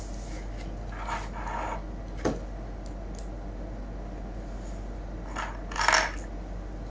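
Plastic LEGO bricks clicking and rattling as they are handled and pressed together, with a sharp click about two seconds in and a louder clatter of bricks a little before the end.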